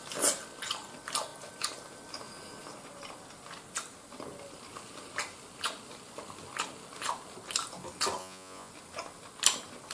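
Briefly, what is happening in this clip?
A person eating stir-fried udon noodles with chopsticks from a bowl: quiet chewing and many small clicks.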